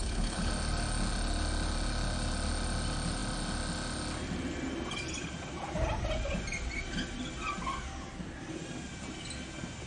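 A power drill running steadily as it bores into concrete rubble, stopping about four seconds in. It is followed by scattered short high squeaks and scrapes.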